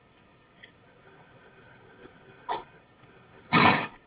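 Mostly near silence with a faint steady hum, broken by brief handling noises from a wire-mesh sieve and stainless steel mixing bowl as flour is sifted. A short clatter comes near the end.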